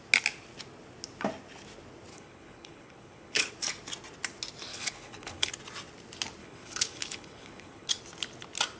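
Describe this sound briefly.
Irregular clicks, rustles and short scraping, crinkly bursts from hands handling wires and sticking clear tape to hold a sensor wire on an electric kettle.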